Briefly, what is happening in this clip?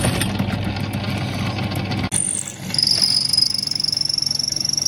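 Bench drill press motor running while its twist bit cuts a hole through the steel tang of an old cleaver.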